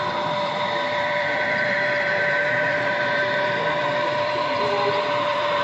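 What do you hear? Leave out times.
Model railway locomotives running on an electrified OO layout, giving a steady whining hum of several held tones over a background hall murmur.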